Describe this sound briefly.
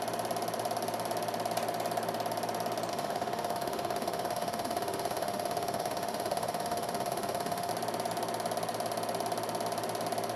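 Film projector running: a steady mechanical whir and clatter from the film-advance mechanism, with a constant mid-pitched hum that does not change.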